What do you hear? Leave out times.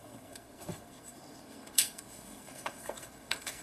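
Sharp clicks from a laptop's touchpad buttons, a dozen or so at uneven intervals, as software menus are clicked through.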